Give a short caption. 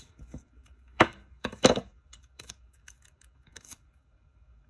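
Clear packing tape being pulled off the roll and cut.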